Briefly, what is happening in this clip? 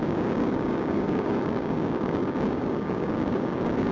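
Kawasaki Ninja motorcycle engine held at high revs at full throttle during a top-speed run, a steady drone mixed with the rush of wind at highway speed.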